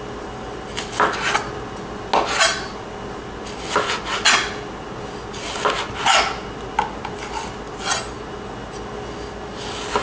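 Chef's knife slicing a homegrown tomato into rounds on a plastic cutting board: about a dozen irregular strokes, each a short scrape through the tomato ending in a tap of the blade on the board.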